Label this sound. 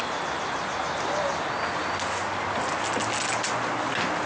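ambience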